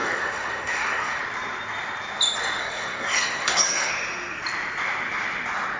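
Table tennis ball clicking off rackets and table in a quick rally: a handful of sharp, short clicks with a brief ring, the loudest about two and three and a half seconds in, over a steady hiss.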